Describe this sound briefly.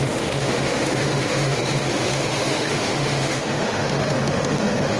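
Mountain stream running over rocks: a steady rush of water.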